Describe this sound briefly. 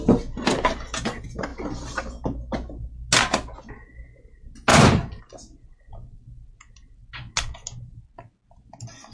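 Hands opening a sealed Panini Immaculate trading-card box: cardboard scraping and rustling, plastic wrap crinkling and tearing, and irregular clicks and sharp knocks as the box and its black metal tin are handled.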